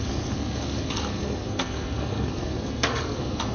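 Food sizzling on a steel flat-top griddle with a steady hiss, while metal spatulas tap and scrape on the cooking surface in several sharp clicks, a quick cluster of them near the end.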